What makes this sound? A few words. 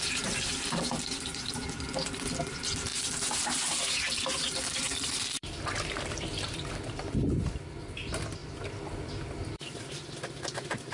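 frying, knife chopping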